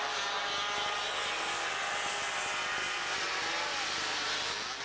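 Several 50cc two-stroke racing mopeds buzzing at high revs as they race past, their engine notes overlapping, with a rising pitch near the end as a rider accelerates.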